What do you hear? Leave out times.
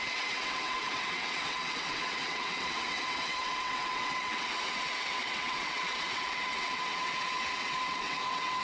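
Rolls-Royce RB211-524GT turbofan of a Boeing 747-400 in a high-power ground run: a loud rushing roar with a steady whine.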